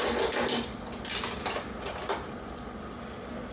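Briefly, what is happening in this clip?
Plates and cutlery clinking and clattering, a string of sharp knocks in irregular clusters with short pauses between them.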